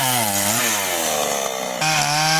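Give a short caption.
New West 628 two-stroke chainsaw running at full throttle and cutting into sengon wood. The engine note sags again and again as the chain bites under load.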